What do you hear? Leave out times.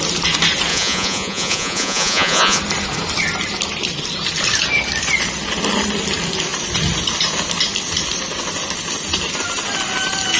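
A hose's water spray hissing and pattering as it splashes onto a macaw and through the wire bars of its cage.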